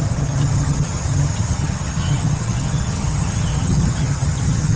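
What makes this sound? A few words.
insects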